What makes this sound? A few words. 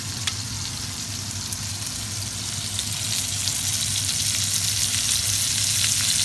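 frying steak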